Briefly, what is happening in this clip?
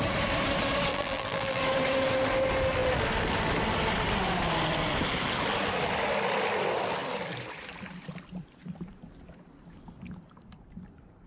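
Pro Boat Zelos 36 RC catamaran's twin brushless electric motors running at high speed, with loud rushing hull-on-water noise and a whine that rises and falls in pitch.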